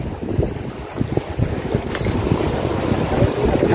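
Wind buffeting the phone's microphone over water sloshing against a small outrigger boat: a steady low rush with faint scattered knocks.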